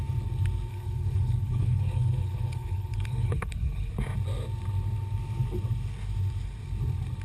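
Twin outboard motors running as the boat churns through the water, under heavy wind buffeting on the microphone. There are two sharp knocks about halfway through.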